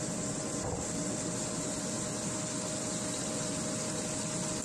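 Beef-wrapped enoki mushroom rolls sizzling in oil in a nonstick frying pan, a steady hiss with a faint steady hum beneath it. A single light knock comes about a second in.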